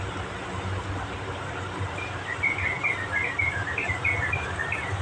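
Water boiling hard in a wok over a gas burner, a steady bubbling over a low burner rumble. About one and a half seconds in, a run of quick, high chirps lasts about three seconds.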